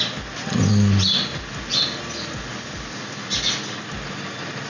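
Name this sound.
bird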